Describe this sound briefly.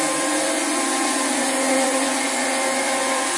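Walk-behind drum floor sander running, sanding old parquet flooring.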